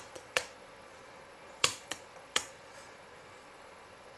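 Metal fork clinking against the side of a stainless steel pot while separating egg noodles in boiling water: a few sharp clinks in the first second and a few more around two seconds in.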